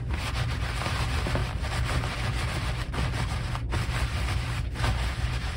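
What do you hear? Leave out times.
Hands rubbing and pressing a paper kitchen towel laid over cut garlic scapes to blot off the rinse water.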